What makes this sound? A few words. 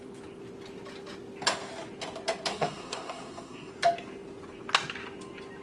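racquet stringing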